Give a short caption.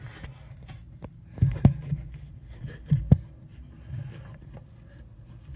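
Handling noise of a phone pressed against fabric: rustling and scraping, with a few sharp knocks.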